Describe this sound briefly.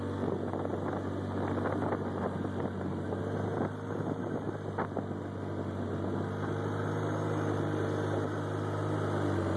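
Polaris ATV engine running under way, its note rising and falling as it rides and slows.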